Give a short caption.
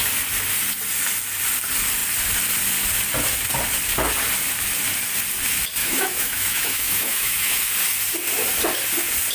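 Monitor lizard meat sizzling in hot oil and spice paste in a steel wok, with a metal spatula knocking and scraping against the pan as it is stirred.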